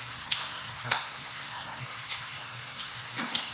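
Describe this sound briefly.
Eating by hand: a handful of short, scattered clicks and soft smacks from chewing and from fingers picking rice and steak off the plates.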